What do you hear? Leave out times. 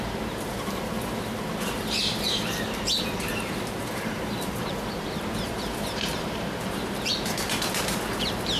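Birds at a feeder.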